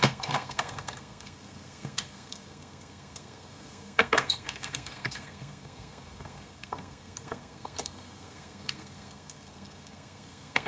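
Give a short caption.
Small Phillips screwdriver driving screws back into the plastic base of a laptop.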